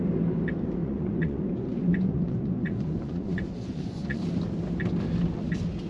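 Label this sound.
turn signal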